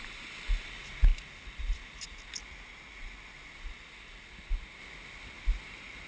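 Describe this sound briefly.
Surf washing onto a sandy beach.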